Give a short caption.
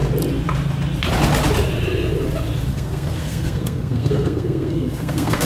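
Sialkoti pigeons cooing over and over in a cage, a low murmuring coo that goes on throughout.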